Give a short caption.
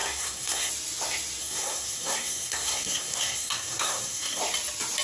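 Ginger-garlic paste being added and mixed into raw chicken pieces in a bowl for a marinade: irregular clicks, taps and scrapes against the bowl.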